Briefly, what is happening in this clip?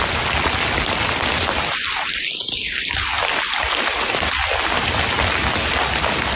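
Steady rain falling through the trees onto dry leaf litter, with many separate drops ticking close by.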